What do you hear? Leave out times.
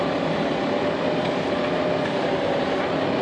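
Loud, steady din of industrial machinery in a metal-ingot production plant, with scattered clicks and knocks.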